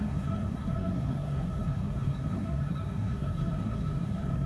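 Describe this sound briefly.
Helicopter engine and rotor heard from inside the cockpit, running steadily through lift-off and flight: a heavy low drone under a steady high-pitched whine.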